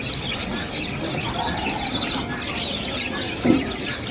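Small birds chirping in the background, with a short low thump about three and a half seconds in.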